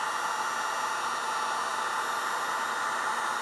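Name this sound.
heat gun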